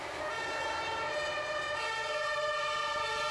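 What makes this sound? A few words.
fire truck siren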